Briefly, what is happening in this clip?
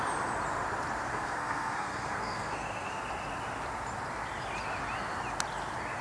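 Outdoor ambience: a steady background hiss with faint small birds chirping here and there.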